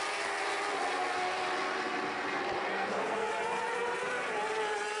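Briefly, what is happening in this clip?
A pack of World Superbike race bikes passing at speed, several litre-class four-stroke engines heard at once, their pitch rising and falling as they go by.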